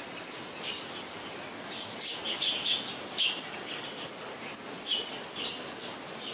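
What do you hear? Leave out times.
A steady, fast-pulsing high insect trill.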